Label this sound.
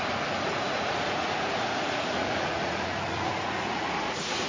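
diesel engine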